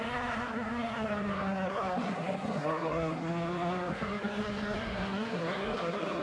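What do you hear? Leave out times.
Racing cars' engines revving hard up a hill-climb course, the engine note repeatedly rising and falling as the cars accelerate, brake and change gear.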